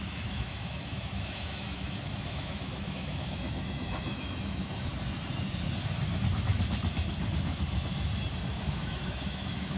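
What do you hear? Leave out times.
Florida East Coast Railway intermodal freight train cars, loaded with containers and trailers, rolling steadily past, with the wheels rumbling and clacking over the rails.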